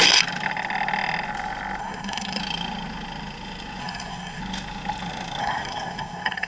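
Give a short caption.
Off-road vehicle running slowly over a rough trail, its engine hum steady under irregular rattles and bumps.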